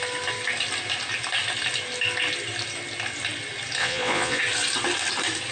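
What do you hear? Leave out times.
Tempering for dal sizzling in hot oil in a small steel pot: garlic, green chillies, curry leaves and spices frying on a low flame, with a steady sizzle and scattered small crackles. A steel ladle stirs and taps against the pot now and then.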